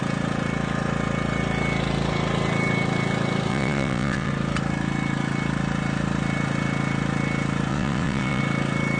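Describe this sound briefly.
EcoFlow Smart Generator's small engine running steadily.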